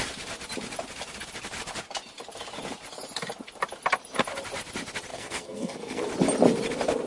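Paint roller rolled over a painted plywood surface: a dense crackling rub in repeated strokes. Near the end a pitched whine with wavering pitch joins in.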